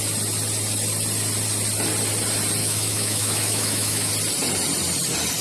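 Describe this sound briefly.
Toilet paper and kitchen towel converting line running: a steady mechanical rush with a low hum and a high whine.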